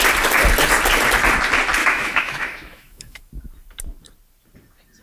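Audience applauding, the clapping dying away about two and a half seconds in. A few soft knocks and clicks follow from a handheld microphone being passed between speakers.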